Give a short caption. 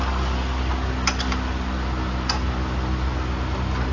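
Scattered light metallic clicks and taps of hand work around a turbocharger in an engine bay, over a steady low machine hum.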